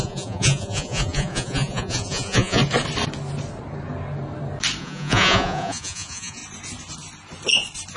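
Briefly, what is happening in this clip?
A large cleaver-type kitchen knife cutting and scraping through a big fish on a wooden chopping board: blade strokes rasping along skin and flesh, with sharp knocks of the blade on the board.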